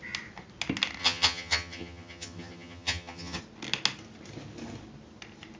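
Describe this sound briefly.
Hot glue gun being worked around the base of a cooler module on a plastic ice box: irregular clicks and taps.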